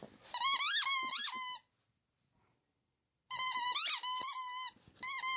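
A plush squeaky toy squeaked over and over in a puppy's jaws as it chews: three bursts of high, wavering squeaks, the first just after the start and two more after a pause of about a second and a half.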